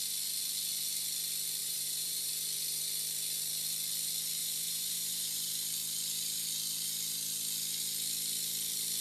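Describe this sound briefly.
Stuart No. 10V model steam engine running at very high speed on compressed air at about 60 psi: a steady, even buzz from its rapid exhaust beats under a strong hiss of escaping air.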